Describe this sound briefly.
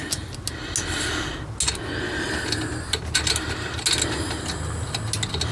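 Irregular small metallic clicks and taps of a magnetic nut driver, steel head nuts and washers as the cylinder head nuts are run onto their studs by hand.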